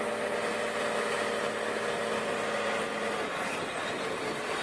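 Diesel farm tractor engine running steadily.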